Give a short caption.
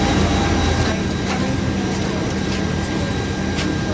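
Steady rushing machinery and air noise while walking down the jet bridge.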